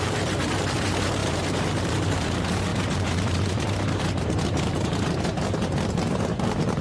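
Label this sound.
race car engine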